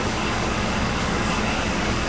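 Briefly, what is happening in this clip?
A 2009 Chevrolet Malibu Hybrid's 2.4-litre four-cylinder engine idling steadily, at about 545 rpm.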